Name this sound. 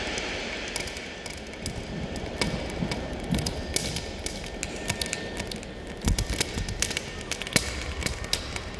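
taps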